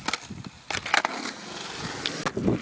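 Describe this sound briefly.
Skateboard wheels rolling on a concrete bowl, a steady grinding hiss, broken several times by sharp clacks of the board and trucks hitting the concrete.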